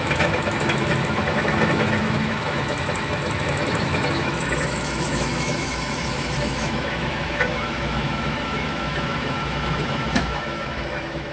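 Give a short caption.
Shoptask lathe-mill combo's mill spindle running with a twist drill cutting into a steel post, a steady machine hum with cutting noise.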